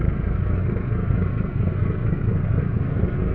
Sound effects > Other mechanisms, engines, machines
250827 110116 PH Ferryboat engine
Ferryboat engine at cruise speed. (Take 2) Recorded between Calapan city and Batangas city (Philippines), in August 2025, with a Zoom H5studio (built-in XY microphones). Fade in/out applied in Audacity.